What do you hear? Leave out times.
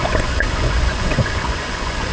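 River water flowing over a pebble bed, heard through an underwater camera.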